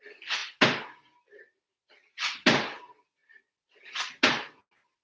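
A person doing squat jumps: a sharp, forceful breath on each spring up, then a thud as the feet land on the floor, three times about two seconds apart.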